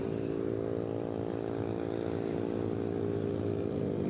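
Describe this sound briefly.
Motorcycle engine running at a steady cruising pace, a droning hum under wind and road noise.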